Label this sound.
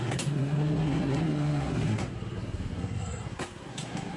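vehicle engine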